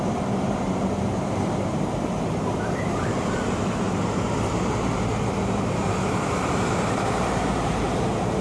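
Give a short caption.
Steady low mechanical rumble.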